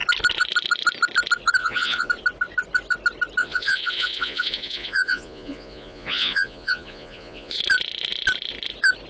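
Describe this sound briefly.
Ruddy-breasted crake calling over and over.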